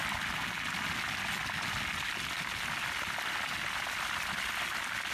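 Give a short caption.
Hot oil sizzling steadily around pieces of marinated chicken deep-frying in a wide pan.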